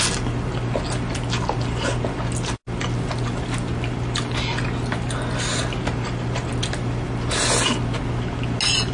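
A person slurping and chewing instant noodles, with a few short, sharp slurps, the clearest near the start, around seven and a half and eight and a half seconds in and near the end. A steady low hum runs underneath.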